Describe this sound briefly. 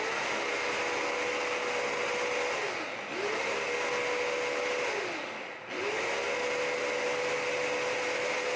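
Electric mini food chopper running in repeated pulses as its push-down motor top is pressed and released, chopping green plant matter in a stainless steel bowl.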